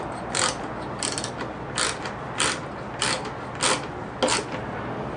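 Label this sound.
ratchet wrench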